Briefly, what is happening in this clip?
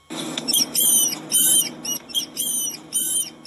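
Mice squeaking.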